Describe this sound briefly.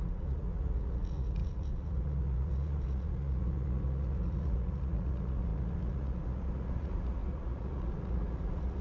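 2023 Toyota Tacoma's 2.7-litre four-cylinder engine heard from inside the cab while the truck accelerates.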